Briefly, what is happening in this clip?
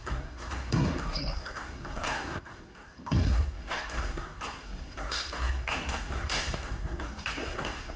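Table tennis rallies: the celluloid ball clicking repeatedly off the table and the rubber-faced bats, with several louder thuds among the hits.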